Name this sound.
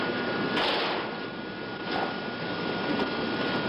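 crowd ambience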